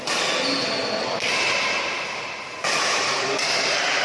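Badminton rally: rackets striking the shuttlecock in sharp hits, several times over a few seconds.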